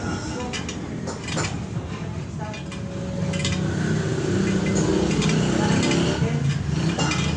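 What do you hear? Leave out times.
Scattered light metallic clinks and ticks from a motorcycle wire-spoke wheel being trued on a stand, as a spoke wrench works the spoke nipples.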